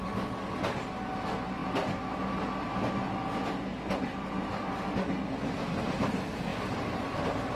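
Manyosen tram running along its street track, heard from on board: a steady rumble of wheels and running gear with a faint motor whine. The wheels click over the rail joints about once a second.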